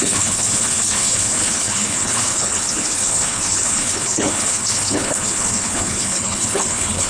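Chopped onions and tomato purée frying in oil in a nonstick kadai, a steady soft sizzle as the masala is sautéed (kasha) together, with a wooden spatula stirring and giving a few faint knocks against the pan.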